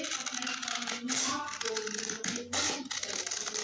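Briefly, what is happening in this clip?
Scissors cutting through a folded sheet of red craft paper along a curved line: a series of crisp snips, a few of them louder.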